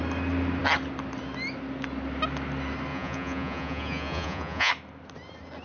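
Sulphur-crested cockatoos giving two harsh screeches, one about a second in and one near the end, with a few short rising chirps in between. A steady low hum in the background cuts off just before the second screech.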